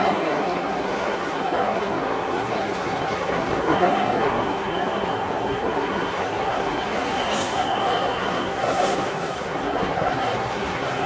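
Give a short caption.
Steady background hum of distant engines and machinery, with faint held tones and a few brief high clicks.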